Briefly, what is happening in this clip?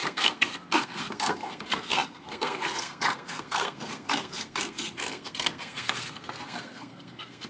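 Scissors cutting through a sheet of paper along a traced outline: a run of quick, irregular snips with the paper rustling.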